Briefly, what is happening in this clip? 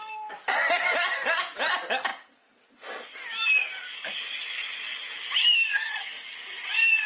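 Cat meows played from a YouTube meowing video through computer speakers.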